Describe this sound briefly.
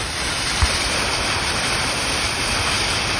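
Visco fuse burning with a steady hiss.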